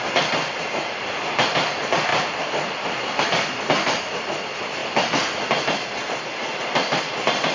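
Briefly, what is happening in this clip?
Mostly empty container flat wagons of a freight train rolling past at low speed over a steady rolling rumble.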